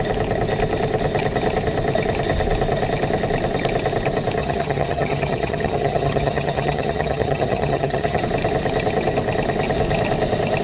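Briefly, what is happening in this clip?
Small live-steam model traction engine running stationary: a rapid, even chuffing of exhaust beats over a steady hiss of steam.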